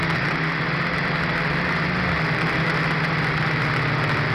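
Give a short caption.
Dromida Ominus FPV quadcopter's four small electric motors and propellers buzzing steadily, close to the onboard camera's microphone, the pitch wavering as the throttle changes.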